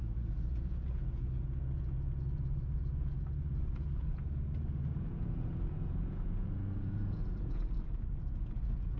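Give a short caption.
Car engine and tyre noise heard from inside the cabin while driving on a country road, a steady low hum.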